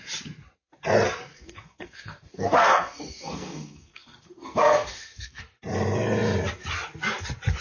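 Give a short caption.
Dogs barking and growling in rough play.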